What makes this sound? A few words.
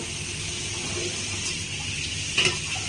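spoon on plate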